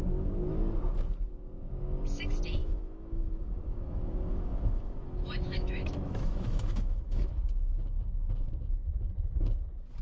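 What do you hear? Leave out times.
Volvo XC90 T8 plug-in hybrid's four-cylinder petrol engine heard from inside the cabin under full-throttle acceleration from a near standstill.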